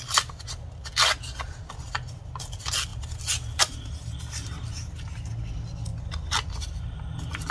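Small scraps of dictionary paper handled by hand: scattered short paper crinkles and rustles, the sharpest in the first four seconds, over a low steady hum.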